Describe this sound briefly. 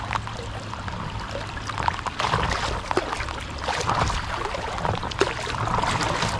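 Water splashing and trickling from a stand-up paddleboard paddle working through lake water.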